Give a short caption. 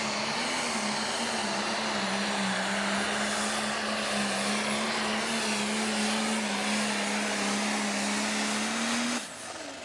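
Pro stock John Deere pulling tractor's turbocharged diesel engine at full throttle, hauling the weight-transfer sled down the track: a loud, steady, high engine note with a slight waver in pitch over a wide rushing noise.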